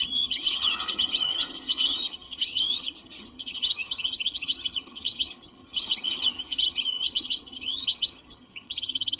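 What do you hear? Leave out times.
European goldfinch singing: a fast, continuous twitter of high chirps and trills with only brief pauses.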